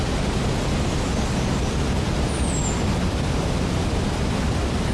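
Steady outdoor background hiss, with a thin, high whistle that falls in pitch about halfway through and again right at the end.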